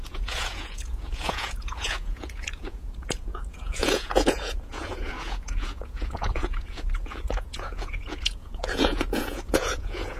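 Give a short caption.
Close-up crunching bites and chewing of fresh watermelon flesh, with a metal spoon scraping and digging into the melon; irregular crisp crunches come one after another over a low steady hum.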